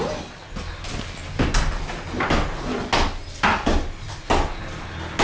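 Wall demolition: a run of sharp knocks and crashes as plaster and stone are broken off an interior wall and fall onto the rubble, starting about one and a half seconds in and coming roughly one every half-second to second.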